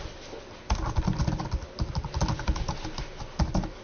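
Typing on a computer keyboard: a quick, irregular run of key clicks starting about a second in.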